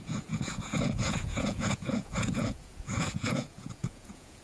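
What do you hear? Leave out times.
Steel edge tools shaving and paring a sycamore axe handle: many quick, short scraping strokes in bunches.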